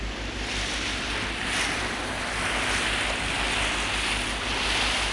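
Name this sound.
boat wake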